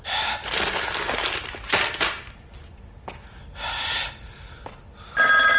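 Desk telephone ringing, a loud steady ring of several pure tones sounding together that starts about five seconds in. Before it come quieter rustling and a couple of sharp knocks.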